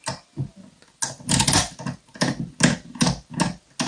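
Key being inserted into and turned in a Schlage Primus lock cylinder: a series of short clicks and rattles as the pin tumblers ride over the key's cuts, sparse at first and then two or three a second.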